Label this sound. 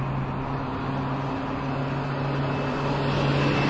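traffic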